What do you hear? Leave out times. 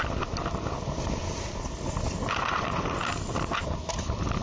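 Boat motor running with wind on the microphone, and bursts of water splashing as a king salmon thrashes at the surface beside the boat.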